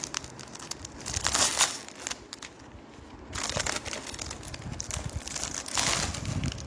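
Clear plastic wrapper crinkling in several spells as it is handled and pulled off a new leather wallet.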